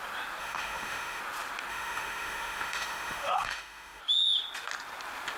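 Beach volleyball rally: sharp slaps of hands on the ball about once a second, the loudest with a short shout just before it, then one short blast of the referee's whistle ending the rally.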